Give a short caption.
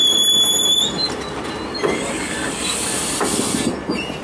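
Amtrak stainless-steel passenger cars rolling slowly over yard track and switches.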